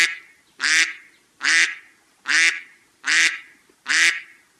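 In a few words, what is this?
duck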